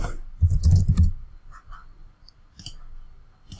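A string of separate computer clicks from a mouse and keyboard as a password is copied from a password manager and pasted into a login form. The loudest cluster of clicks, with a dull thud under them, comes about a second in, and single clicks follow at about 2, 3 and 4 seconds.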